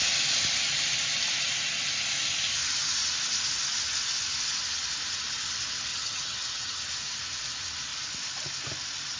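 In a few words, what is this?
frying food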